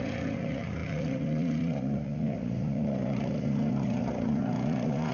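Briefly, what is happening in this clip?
LS V8 engine of a 1935 rat rod 4x4 running hard under load as the car ploughs through a flooded mud pit, with mud and water spraying.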